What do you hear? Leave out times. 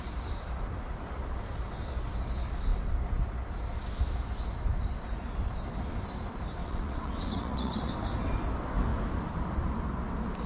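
Outdoor ambience.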